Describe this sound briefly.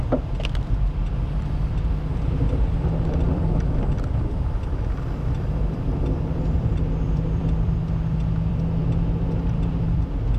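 Car cabin noise while driving slowly on a wet, slushy road: a low engine hum and tyre rumble that shift a little in pitch, heard from inside the car.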